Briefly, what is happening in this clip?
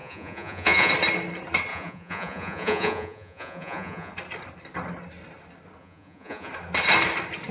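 Komatsu hydraulic excavators working among stone.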